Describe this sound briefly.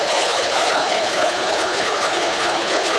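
O-gauge model trains running on three-rail track: a steady rumble and hiss of wheels on the rails and motors.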